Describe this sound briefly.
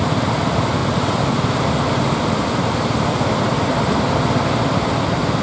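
Surf breaking and washing onto the beach in a steady rush, with a low engine drone from the fishing boats coming in offshore.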